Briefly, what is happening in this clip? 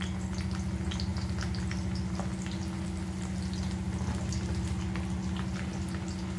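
Bitter gourd slices frying in hot oil in a kadai, with a light sizzle and scattered small crackles over a steady low hum.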